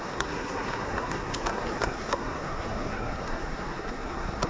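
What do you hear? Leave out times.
Steady outdoor coastal background noise.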